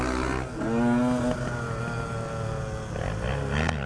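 A Suzuki DR350 four-stroke single revving hard as it pops a wheelie and pulls away. Its pitch climbs about a second in, sags, then climbs again near the end, over the steady running note of a Honda CR125 two-stroke dirt bike being ridden alongside.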